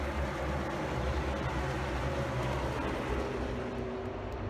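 A pack of NASCAR Cup stock cars going by, their V8 engines running together in a loud, steady din.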